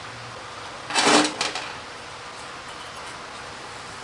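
A small metal part set down on a metal workbench: one short clatter with a faint ring, about a second in.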